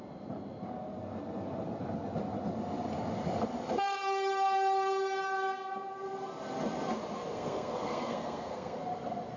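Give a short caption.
Toei Arakawa Line 7700-series tram running on its rails, getting louder as it comes near and passes.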